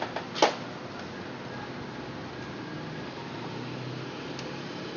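Steady background noise with a faint low hum, after a brief click under a second in.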